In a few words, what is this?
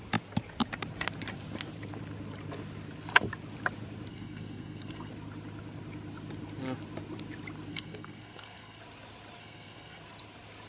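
mortar and pestle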